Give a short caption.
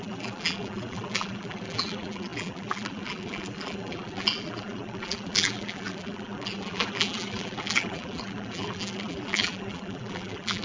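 Biting into and chewing a Subway Philly cheesesteak sandwich close to the microphone: irregular wet mouth clicks and small crunches.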